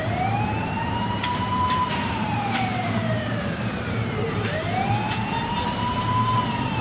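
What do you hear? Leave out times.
Motorcade sirens wailing.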